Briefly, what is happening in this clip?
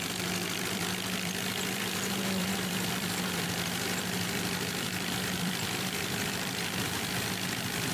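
1931 Baldwin Gleaner pull-type combine at work: its four-cylinder Ford Model A engine runs steadily under load with the clatter and rush of the pickup and threshing machinery.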